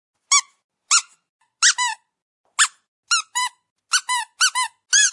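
Dog squeaky toy squeaked over and over: a dozen or so short, high squeaks, several in quick pairs. They start about half a second in and come faster toward the end.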